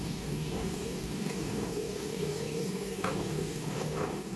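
A plastic spatula stirring whole hot peppers, onions and tomato paste simmering in oil in a pot, over a steady sizzle, with a few faint light scrapes and taps against the pan.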